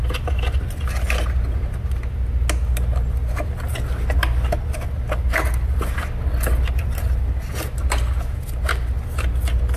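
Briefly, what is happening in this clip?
Plastic engine wiring-harness connectors being handled and unclipped: scattered small clicks, taps and rattles over a steady low hum.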